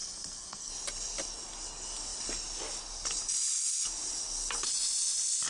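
Bed of hot charcoal in a barbecue grill crackling with sharp ticks over a steady hiss, broken by two louder bursts of hissing about three and four and a half seconds in.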